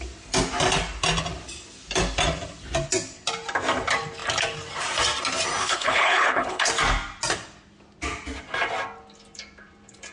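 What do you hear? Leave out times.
Metal mesh range hood filter knocking and clinking against a metal pan of hot soaking water, with water sloshing as it is moved about; irregular knocks and short splashy washes.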